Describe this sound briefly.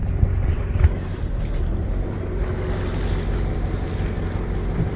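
A boat's motor running steadily at low speed, a low rumble with wind buffeting the microphone.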